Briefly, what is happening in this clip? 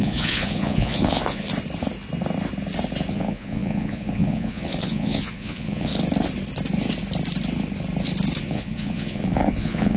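Scottish Straight kitten purring, a steady low rumble.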